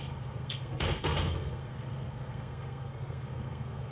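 A short run of sharp knocks about a second in, one light tap, then the loudest clunk and a last knock just after, over a steady low hum.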